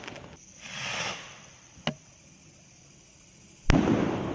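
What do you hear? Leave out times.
Black Gemini firework rockets.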